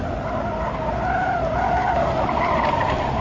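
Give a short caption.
A car speeding past with its tyres squealing.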